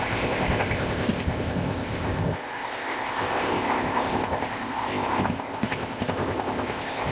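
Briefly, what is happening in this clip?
Electric locomotive horn: a short toot.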